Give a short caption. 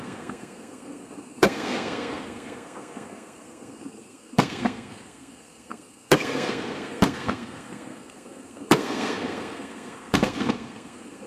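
Mad Ox Fanatic Fireworks 500 g 14-shot cake firing its shots in sequence.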